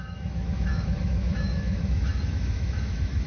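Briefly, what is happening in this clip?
Amtrak GE P42DC diesel locomotives rumbling as they pull slowly past, with the bell ringing faintly at an even pace.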